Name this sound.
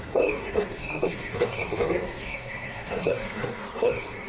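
marker pen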